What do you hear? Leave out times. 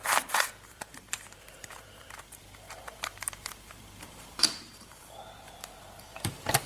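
Plastic Rubik's cube being twisted by hand.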